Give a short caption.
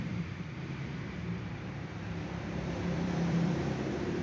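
Motor vehicle engines going past.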